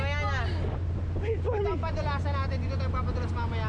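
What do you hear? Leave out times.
Steady low drone of a boat's engine under way, with voices over it throughout.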